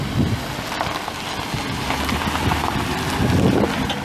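Ford 4.6-litre V8 engine of a 2007 Crown Victoria Police Interceptor running steadily, with gusts of wind buffeting the microphone.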